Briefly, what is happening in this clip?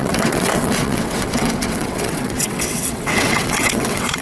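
Storm ambience.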